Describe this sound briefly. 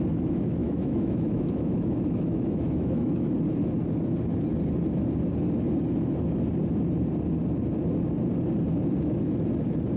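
Airbus A320-214's CFM56-5B turbofan engines at takeoff thrust, heard from inside the cabin as a loud, steady, deep noise as the airliner lifts off and climbs.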